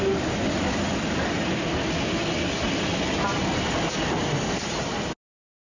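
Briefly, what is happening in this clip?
A train of coaches with GWR King class steam locomotive 6023 moving past, with a steady rumble of wheels on rail and clicking over rail joints.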